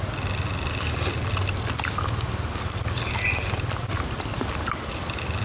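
Mouth-blown uklik bird caller, used to lure birds, giving short sharp clicks at irregular intervals, about one or two a second, with a couple of thin, steady whistled notes between them.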